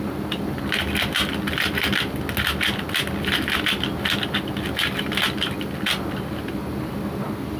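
A plastic 3x3 Rubik's cube being turned quickly by hand, a rapid irregular run of clacking layer turns. These are the final edge-permuting moves (M' and U2 turns) that solve the cube. The clacking starts about half a second in and stops about five and a half seconds in.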